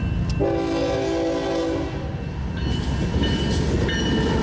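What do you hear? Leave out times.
A freight train's air horn sounding a series of blasts for a road crossing.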